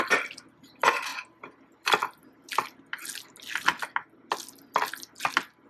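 Metal fork scraping and tapping against a ceramic bowl while mixing shredded chicken filling with cream cheese, in short irregular strokes about two a second.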